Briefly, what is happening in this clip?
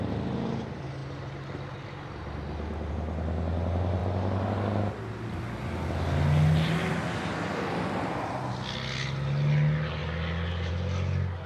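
Heavy diesel trucks with open straight exhaust pipes driving past, one a Scania V8.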